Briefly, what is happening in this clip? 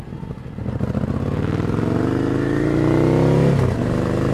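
Ducati Scrambler Nightshift's 803 cc air-cooled L-twin, breathing through a Zard Zuma slip-on exhaust, idles with a few short throttle blips.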